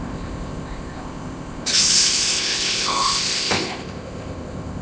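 LiAZ 5292 city bus's pneumatic system venting compressed air: a sudden loud hiss about two seconds in that lasts about two seconds. Beneath it is the steady drone of the moving bus, heard from inside the cabin.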